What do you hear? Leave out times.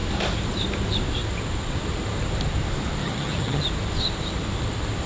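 Steady background noise: a low rumble under a constant high-pitched whine, with a few faint short chirps scattered through.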